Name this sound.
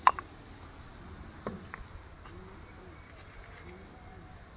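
bird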